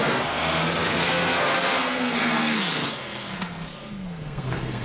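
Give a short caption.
Two nitromethane-burning AA/Fuel dragsters launching side by side at full throttle.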